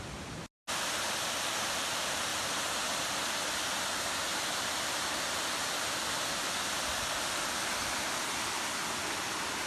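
Steady rushing of a cascading forest waterfall, after a brief silent gap about half a second in.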